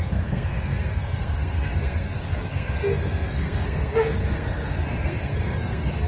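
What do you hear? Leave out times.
Loaded coal hopper cars rolling past.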